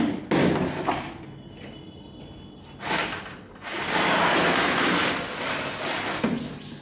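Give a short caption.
Rustling and handling of the drill kit's packaging.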